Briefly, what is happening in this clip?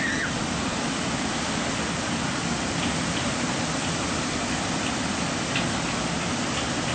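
Steady rush and splash of water pouring off a log flume chute into its flooded pool.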